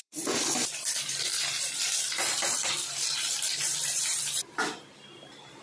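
Batter-coated vegetables deep-frying in hot oil in a kadhai: a steady sizzle with scattered crackles and pops. The sound cuts out briefly twice, and near the end gives way to faint room sound.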